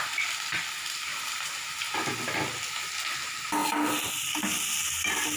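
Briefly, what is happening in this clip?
Chopped onions sizzling in hot oil in a steel frying pan.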